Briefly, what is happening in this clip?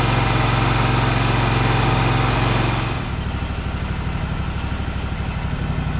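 Gas engine of a homemade bandsaw sawmill running steadily at idle, with its level and tone shifting abruptly a few times.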